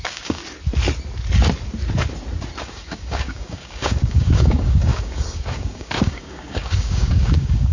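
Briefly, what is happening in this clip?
Footsteps crunching on a sandy, gravelly trail at a walking pace, a string of short irregular scuffs and crunches.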